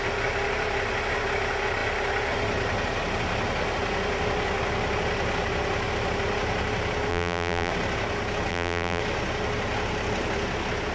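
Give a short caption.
Semi-truck's diesel engine running steadily at idle while the tractor-trailer creeps forward at a crawl.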